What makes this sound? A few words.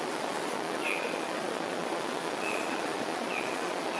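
animal call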